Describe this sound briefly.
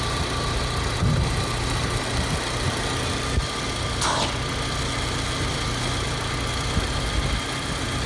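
Fiat Ulysse 2.0-litre XU10J2 four-cylinder petrol engine idling steadily, heard with the bonnet open.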